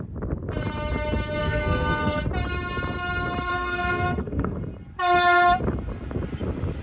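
Train horn sounding a two-tone call, a high note then a low note, followed a moment later by a short, louder blast on the low note, over the rumble of a train on the move.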